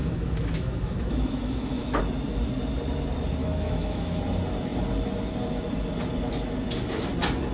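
Steady low rumble of a working bakery, with a handful of sharp metal clicks and scrapes as the baker's long hook and rod work loaves out of the clay tanoor oven.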